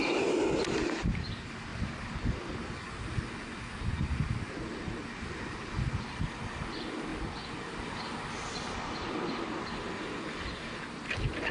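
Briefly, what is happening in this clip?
Baitcasting reel casting and retrieving a chatterbait: a few short whirring runs of the spool that fall in pitch as it slows, with sharp clicks of the reel in between.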